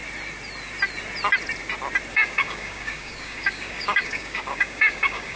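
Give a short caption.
A flock of ibises calling.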